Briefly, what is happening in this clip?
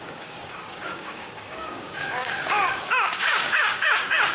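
Hippopotamus honking call.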